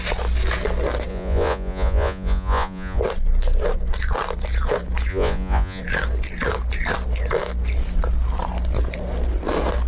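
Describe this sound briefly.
Close-miked crunching and chewing of crushed ice dusted with milk powder and matcha, bitten off a spoon: dense, crackling crunches throughout, over a steady low hum.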